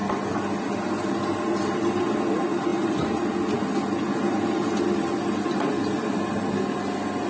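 Electric meat grinder running with a steady hum while it minces meat, the ground meat being pushed out through the cutting plate.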